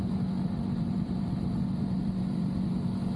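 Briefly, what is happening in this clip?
A moving vehicle's engine running steadily, with road and wind noise, heard on board during a ride.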